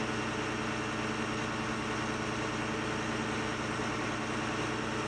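Fire brigade aerial platform truck's diesel engine running steadily at idle.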